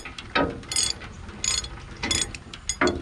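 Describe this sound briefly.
Hand ratchet wrench turning a large socket on a rotary cutter blade bolt nut.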